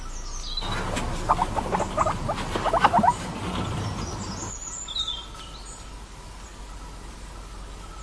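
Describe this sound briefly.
Roosting flying foxes.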